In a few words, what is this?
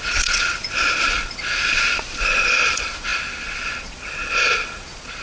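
breathing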